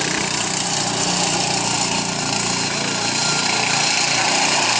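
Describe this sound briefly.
Racing lawn mower's small engine running hard as the mower laps a dirt track; a steady, continuous engine drone.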